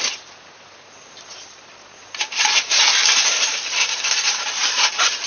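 Hands handling and rubbing a polystyrene foam slab: a dense, scratchy rustling that starts a little over two seconds in, after a short sound at the start and a quiet gap.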